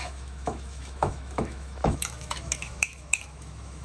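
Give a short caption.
Minced meat frying in a pan and being stirred.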